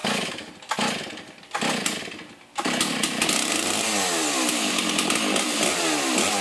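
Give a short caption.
Stihl MS660 Magnum two-stroke chainsaw being started: a series of short bursts as it is cranked.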